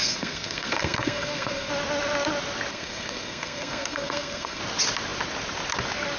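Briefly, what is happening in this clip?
Jungle insects buzzing and droning steadily, broken by scattered sharp clicks and snaps.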